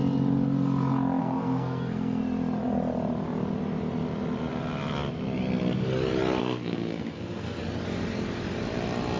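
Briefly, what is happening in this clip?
Jet airliner engines running on the runway, with whining tones that shift in pitch.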